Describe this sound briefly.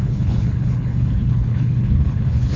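Outboard motor running steadily at slow trolling speed, a low even drone.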